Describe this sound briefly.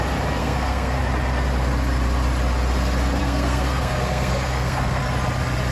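Caterpillar D5H crawler dozer's diesel engine running steadily as the dozer drives on its tracks.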